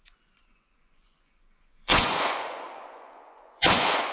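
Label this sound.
pistol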